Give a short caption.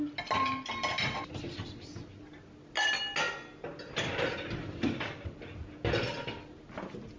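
Dishes, pans and cutlery clinking and knocking against each other and against the wire racks of a Miele dishwasher as it is loaded, the racks rattling as they are moved.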